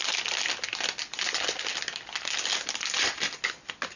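Clear plastic packaging bag crinkling irregularly as it is handled and a small capacitor pack is taken out of it.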